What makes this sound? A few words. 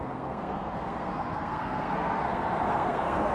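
road traffic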